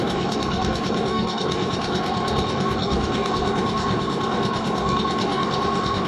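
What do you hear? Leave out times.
Air compressor of an Ichibata Electric Railway 2100-series electric train running with a rapid, steady knocking rhythm and a steady whine. It cuts in suddenly just before this moment and holds a constant level.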